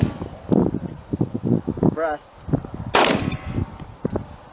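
Two 9mm pistol shots from an EAA Girsan Regard MC, one at the start and a second about three seconds later, each a sharp crack with a short echo.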